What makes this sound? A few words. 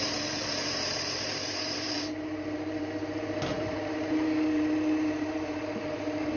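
wood lathe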